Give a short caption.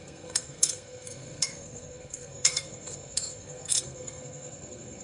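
Steel spoon clinking and scraping on a ceramic plate while mixing dry spice powders.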